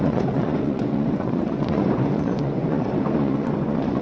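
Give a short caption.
Street traffic ambience: a horse-drawn dray's hooves clip-clopping on the road over a steady rumble of traffic, with scattered sharp knocks.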